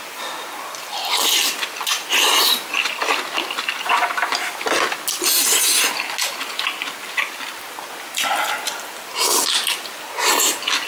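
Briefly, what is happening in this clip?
Eating sounds: a long wooden spoon scraping and knocking in a wooden bowl of rice and a pot of dumpling stew, with chewing between. Short, scattered clicks and scrapes come irregularly, a few louder bursts among them.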